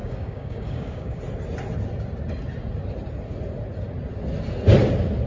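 Freight train cars rolling past close by: a steady low rumble of wheels on rail, with one loud bang about five seconds in.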